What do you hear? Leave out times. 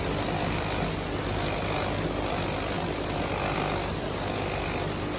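Screw-making machines (a heading or thread-rolling machine and its vibratory bowl feeder) running together on a factory floor: a loud, steady mechanical din.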